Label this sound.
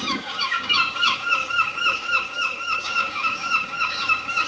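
gull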